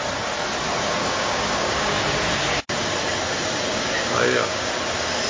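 1980 Ford Landau's V8 idling with its air-conditioning compressor engaged, a steady mechanical drone, while the A/C system is being recharged with refrigerant gas. The sound drops out for an instant about two and a half seconds in, then resumes unchanged.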